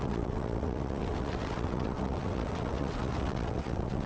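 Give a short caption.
Heavy wind rush on the microphone over the Kawasaki Ninja ZX-10R's inline-four engine cruising at highway speed, its pitch drifting slowly up and down.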